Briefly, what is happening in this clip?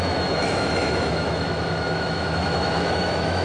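Union Pacific diesel switch locomotive rumbling as it hauls a cut of cars through the yard under radio remote control, echoing under a bridge, with a steady high whine over the engine.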